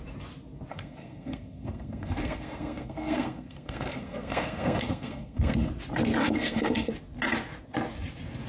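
A Bernese mountain dog nosing at a phone lying on a wooden table, with rubbing and knocking against the handset that grows louder and is heaviest about five to seven seconds in.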